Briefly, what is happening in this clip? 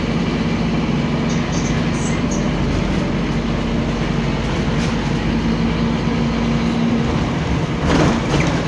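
Scania bus's engine cooling fan droning with a steady hum over the diesel running, heard from inside the passenger saloon.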